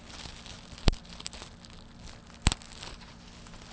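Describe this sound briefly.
Plastic bubble wrap crinkling as it is handled, with sharp pops at irregular intervals as single bubbles are squeezed between the fingers and burst; a few of the pops are much louder than the rest.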